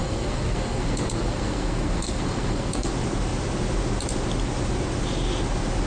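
Computer mouse button clicks, each a quick double tick of press and release, four of them about a second apart over a faint steady low hum.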